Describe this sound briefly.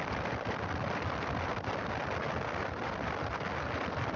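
Heavy wind noise buffeting the microphone over a steady rumble of vehicle movement.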